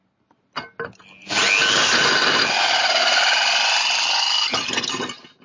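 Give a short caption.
Cordless drill with a 12 mm bit boring into a yacht's metal mast top cap. A few short clicks come first.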